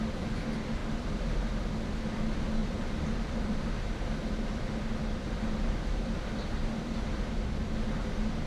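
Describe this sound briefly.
Shuttle bus cruising at a steady speed.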